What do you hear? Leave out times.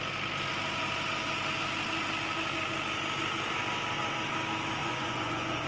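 Diesel engine of a 640 farm tractor idling steadily at close range, its even hum unchanged throughout.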